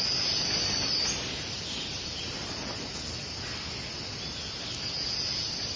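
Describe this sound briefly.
Woodland ambience: a bird gives a short series of arched calls and other birds chirp.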